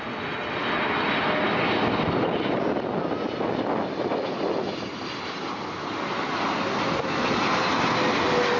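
Jet engine noise from a British Airways Boeing 777 flying low on landing approach: a steady rushing noise with a faint high whine, growing louder near the end as the twin-engine airliner comes nearly overhead.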